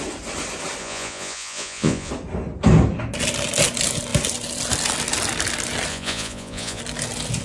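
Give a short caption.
Thin plastic wrapping crinkling and rustling as it is handled.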